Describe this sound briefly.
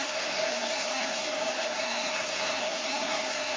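Embraer E170's General Electric CF34-8E turbofan engines running at idle: a steady jet whine, one held tone over a loud hiss.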